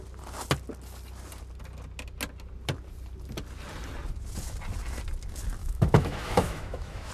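A few separate knocks and clunks, with a busier cluster of thuds about five and a half to six and a half seconds in, over a steady low hum.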